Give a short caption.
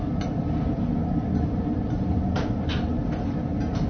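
Steady low rumble of commercial kitchen equipment, with scattered sharp clinks of a steel bowl knocking against a steel pot as cream is scraped out into it.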